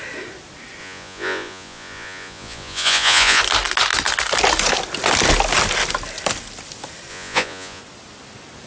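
Dry branches and twigs cracking and snapping in a dense burst for about three seconds, the loudest snap about five seconds in, followed by one more single snap.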